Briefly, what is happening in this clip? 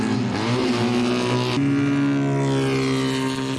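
Two-cylinder Fiat 500 race car engines revving hard as several cars lap the circuit together. Their pitch climbs and drops back at each upshift several times over, with more than one engine heard at once.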